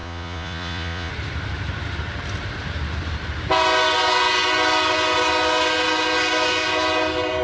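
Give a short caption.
Approaching freight train's diesel locomotives sounding a multi-note air horn in three long blasts for a road grade crossing, the last one the longest and loudest, over a steady low diesel engine rumble.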